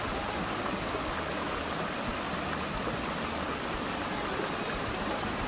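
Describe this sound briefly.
Stream water rushing, a steady even hiss.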